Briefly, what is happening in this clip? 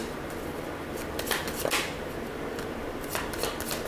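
Tarot cards being handled off to the side.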